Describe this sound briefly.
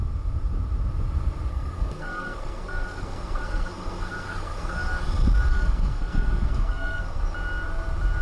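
Komatsu motor grader's diesel engine running under load with a heavy low rumble as its blade scrapes and pushes loose soil.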